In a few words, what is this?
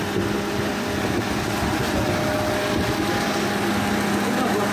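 car engine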